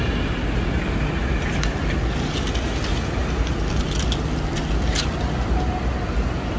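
Steady low rumble of outdoor city background noise, with a few faint sharp clicks.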